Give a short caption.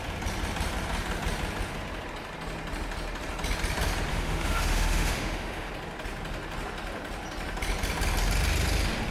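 Massey Ferguson farm tractor's diesel engine running as the tractor moves slowly with a trailer hitched.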